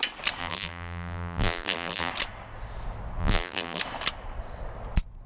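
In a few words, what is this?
rifle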